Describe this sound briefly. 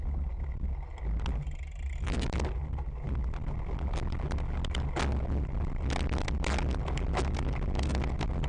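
Loud, steady wind rumble on a bike-mounted action camera's microphone while riding a cyclocross bike over rough dry ground, with frequent knocks and rattles as the bike jolts over bumps.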